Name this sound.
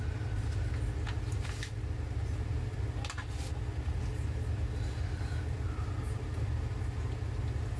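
rumble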